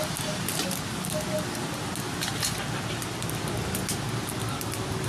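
Burning charcoal in a clay stove crackling, with scattered sharp pops at irregular intervals.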